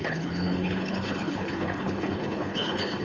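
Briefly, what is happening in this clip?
A heavy engine running steadily.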